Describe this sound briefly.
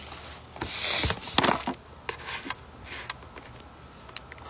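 Close handling noise on a phone: scattered rubbing, clicks and taps.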